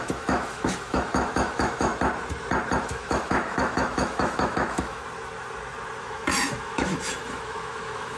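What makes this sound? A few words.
knife chopping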